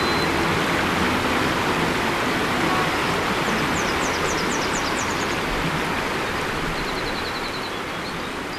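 Outdoor forest ambience: a steady rushing hiss with birds calling over it, a quick run of high chirps about four seconds in and a thin trill near the end. It slowly grows quieter.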